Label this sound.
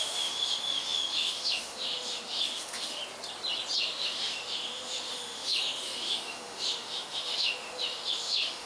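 bird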